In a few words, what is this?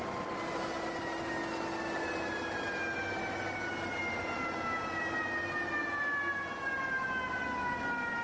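fire truck siren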